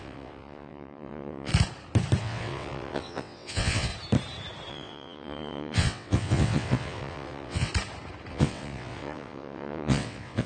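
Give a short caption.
Fireworks display: aerial shells bursting in quick, irregular succession, bang after bang with crackle between.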